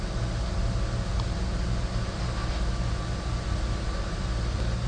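Steady low hum and hiss of background noise, with one faint click, as of a computer mouse button, about one and a half seconds in.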